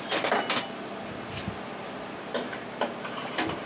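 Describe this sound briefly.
Kitchenware clattering as ingredients go into a stainless steel stockpot.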